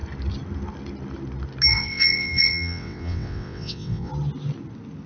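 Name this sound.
bicycle bell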